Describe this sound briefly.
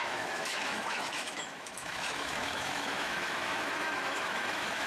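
LKT 80 forestry skidder's diesel engine running as the machine drives along the muddy trail, with repeated clanks and rattles.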